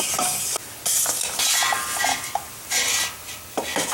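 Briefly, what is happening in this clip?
Light metallic clinks, taps and scrapes of small brake parts and tools being handled.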